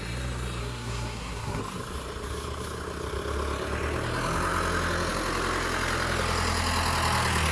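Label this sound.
ice cream van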